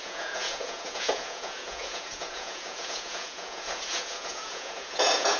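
Hoover Dynamic washing machine on its gentle wool and silk cycle, running faintly, with a single sharp clattering knock a little past five seconds in.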